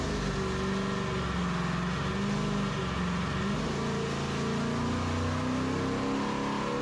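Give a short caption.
A 540 cubic-inch big-block Chevrolet V8 running hard under load on an engine dyno during a full-throttle pull.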